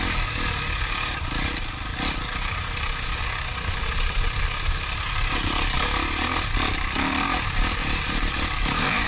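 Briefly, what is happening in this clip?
Racing vehicle engines revving up and down, their sound swelling and fading as they pass, with clatter mixed in.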